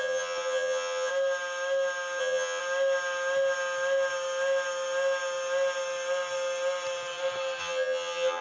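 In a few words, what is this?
lift motor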